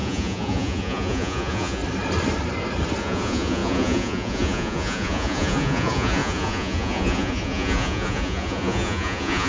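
Container freight train passing close by: a steady rumble of the wagons' wheels on the rails, with repeated clicks as the wheels run over the track.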